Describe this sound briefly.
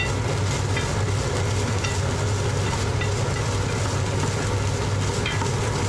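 Ground meat and green beans frying in a pan while a wooden spatula stirs them, with light ticks of the spatula against the pan, over a loud steady mechanical hum.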